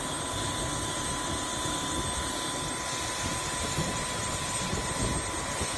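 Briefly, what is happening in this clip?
Helicopter turbine engine running with a steady high whine over a continuous rushing noise, with an irregular low rumble throughout.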